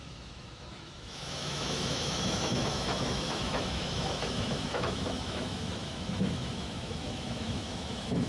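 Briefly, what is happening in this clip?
Steam locomotive Pm36-2, a Polish Pm36 Pacific, blowing off steam.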